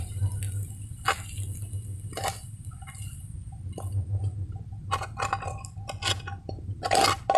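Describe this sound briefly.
Utensil scraping and clinking against a frying pan and plate as fried rice is served out of the pan.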